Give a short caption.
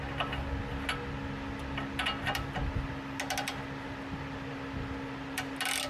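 Ratchet and socket clicking in short bursts as they turn the castle nut on an outer tie rod end, bringing the nut's slot in line with the cotter-pin hole. A steady hum runs underneath.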